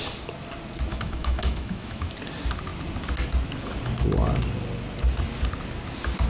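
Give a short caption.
Computer keyboard typing: irregular keystrokes clicking throughout.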